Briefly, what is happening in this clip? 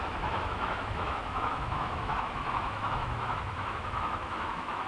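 Steam train of SDJR 7F 2-8-0 No. 53808, a steady rumbling rush of its running with no distinct beats.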